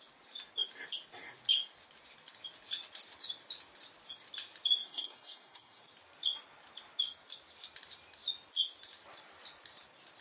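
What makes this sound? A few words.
tire patch stitcher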